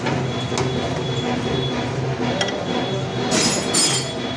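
Steel parts and tools clinking on a TAFE tractor's steering drop-arm shaft as a washer and check nut are fitted and a steel bar is set against the nut. There are a few light single clinks, then a short cluster of sharper metal-on-metal strikes about three and a half seconds in, over a faint steady hum.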